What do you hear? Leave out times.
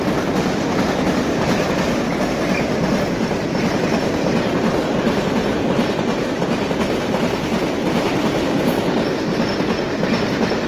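A distant freight train runs faintly.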